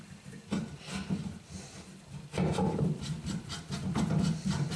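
Metal parts being handled and fitted by hand on the head of a small drill press: irregular scraping and rubbing with light clicks, busier from about two and a half seconds in.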